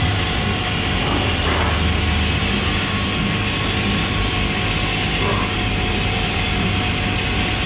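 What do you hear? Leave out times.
Model B class diesel locomotive hauling a goods train along the track: a steady mechanical running sound.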